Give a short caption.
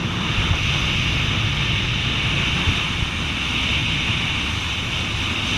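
Steady rush of wind over the camera's microphone during parachute canopy flight, with a few brief knocks.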